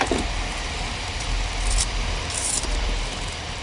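Handling sounds of unpacking a plastic tool box: a battery charger set down on wooden boards, then a light knock about one and a half seconds in and a brief rustle of papers shortly after, over a steady low rumble.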